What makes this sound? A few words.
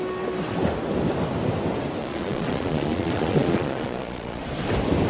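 ocean waves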